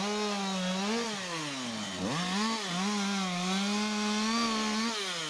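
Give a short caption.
Husqvarna 560 XP two-stroke chainsaw running, its engine speed rising and dropping again and again in three long spells, with steadier lower running in between.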